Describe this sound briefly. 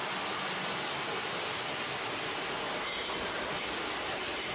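Big Thunder Mountain Railroad's mine-train roller coaster cars running along the steel track through a dark cave, a steady, even running noise of wheels on rail.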